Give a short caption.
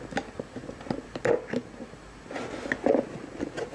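Irregular clicks, knocks and scrapes of hard plastic as a GoPro Hero3+'s clear waterproof housing and its mount are handled and worked off the stand on top of the retail box.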